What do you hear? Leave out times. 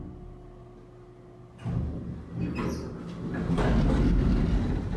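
A circa-1977 Otis hydraulic passenger elevator running with a low hum.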